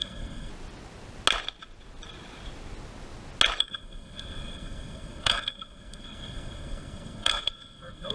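Four single pistol shots from a red-dot-sighted Glock, evenly spaced about two seconds apart, each a sharp crack.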